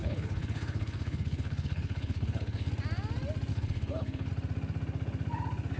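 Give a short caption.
Small motorboat engine running steadily as the boat moves along a canal.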